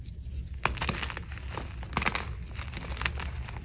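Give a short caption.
Blocks of dyed gym chalk crushed and crumbled by hand in a plastic tub: a continuous, irregular run of soft crunches and crumbling, with sharper cracks now and then as pieces break.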